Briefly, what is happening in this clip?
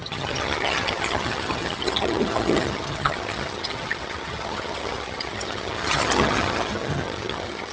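Water spilling over a concrete weir into a hatchery holding channel: a steady rush of falling, gurgling water, with a few louder swells.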